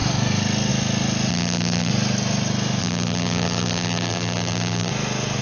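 Murray riding lawn mower's engine running steadily while the mower pushes snow with a homemade bucket plow.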